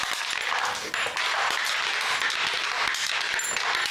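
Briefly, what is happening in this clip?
A large dog, a German wirehaired pointer, chewing and crunching a clear plastic bottle.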